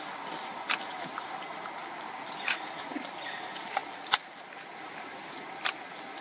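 Steady high-pitched insect drone, as of cicadas or crickets, with about five sharp clicks or snaps scattered through it, the loudest a little past the middle.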